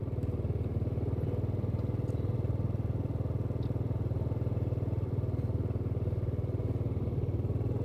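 Motorcycle engine running steadily at low speed while the bike is ridden slowly, heard from on board as a constant low hum.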